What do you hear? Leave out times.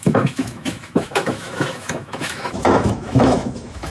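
Sheet-metal floor vent boot being handled and squared up in its floor opening: irregular metal taps, clicks and knocks.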